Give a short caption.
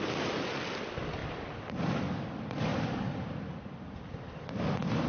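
Aerial firework shells bursting overhead.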